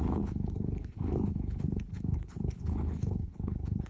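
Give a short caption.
Korean shorthair cat purring steadily while sucking on its own paw, with soft sucking sounds over the purr.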